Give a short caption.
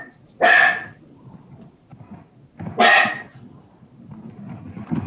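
A dog barking, heard over a video call.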